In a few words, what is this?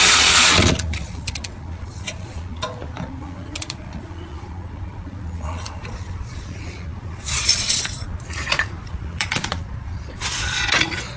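power tool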